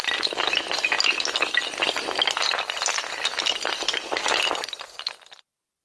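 Dominoes toppling in a long chain: a dense clatter of small hard clicks and clinks that stops suddenly near the end.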